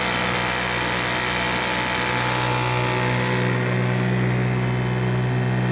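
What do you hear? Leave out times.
British Seagull Century 100 single-cylinder two-stroke outboard running flat out at wide-open throttle, holding steady at about 3750 rpm under a heavy load.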